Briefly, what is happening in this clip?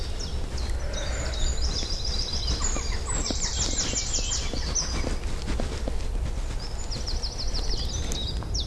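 Several songbirds singing, with repeated high trills and chirped phrases, over a steady low rumble.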